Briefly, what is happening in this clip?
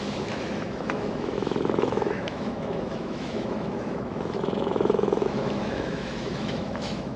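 Orange-and-white cat purring steadily while being stroked on the head and chin, a sign of contentment.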